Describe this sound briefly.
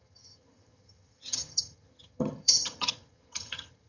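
A wooden spoon stirs ice cream mixed with crushed hard-candy lollipop pieces in a stainless steel bowl, giving irregular wet squishes, scrapes and knocks against the bowl.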